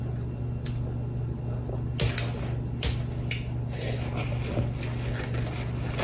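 Close-miked eating sounds: scattered small wet clicks and squishes of chewing and of fingers handling saucy seafood, over a steady low hum.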